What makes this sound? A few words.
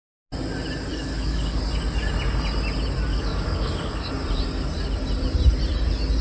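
birds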